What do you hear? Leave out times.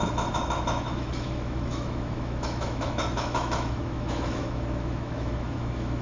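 Clattering of pots, pans and metal utensils over the steady hum of a commercial kitchen's ventilation.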